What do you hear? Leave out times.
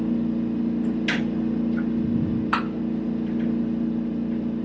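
Steady electric hum of equipment running.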